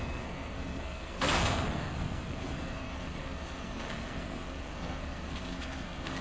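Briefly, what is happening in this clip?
Steady low hum of container-handling machinery on a container gantry crane working over a ship's hold.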